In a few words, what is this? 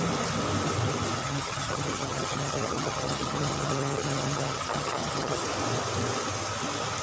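frying onions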